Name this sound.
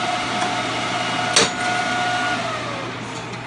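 hammer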